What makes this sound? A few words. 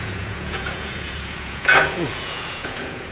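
traffic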